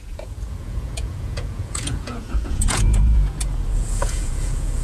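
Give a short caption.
A car engine started from cold in below-freezing weather.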